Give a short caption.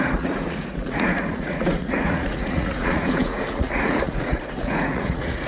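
Mountain bike ridden over a wet, muddy trail: tyres hissing and squelching through the sloppy ground while the bike rattles and knocks irregularly over bumps.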